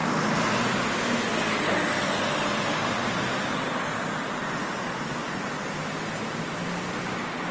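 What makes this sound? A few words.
bus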